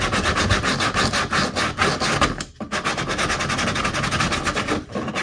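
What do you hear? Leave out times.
Folded 100-grit sandpaper rubbed by hand along the cut plastic edge of a kayak hatch hole: quick, rapid back-and-forth rasping strokes.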